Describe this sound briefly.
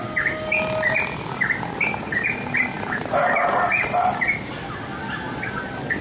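Small birds chirping in a steady run of short, quick calls at dawn.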